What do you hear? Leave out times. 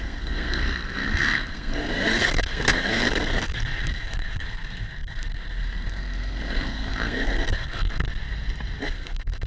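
Dirt bike engine being ridden along a rough trail.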